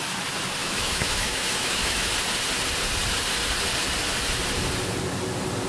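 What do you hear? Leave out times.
Rice-milling machinery running with a steady rushing hiss of motor and belt drive.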